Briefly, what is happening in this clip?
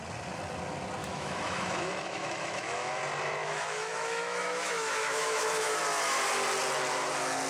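A rail dragster and a muscle car launching side by side and running down the drag strip.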